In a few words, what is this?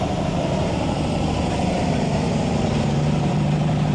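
diesel engine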